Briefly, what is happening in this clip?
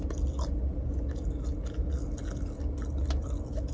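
A person chewing and biting into chicken close to the microphone, with irregular crisp crunches, over a steady low hum.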